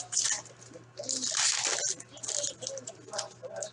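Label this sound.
card pack wrapper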